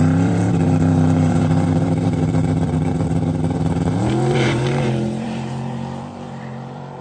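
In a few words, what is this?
race car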